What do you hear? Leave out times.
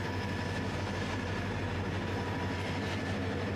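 Pacific National's XR and BL class diesel-electric locomotives hauling a loaded grain train under power, their engines running with a deep steady drone and a thin whine, along with the hopper wagons rolling over the rails.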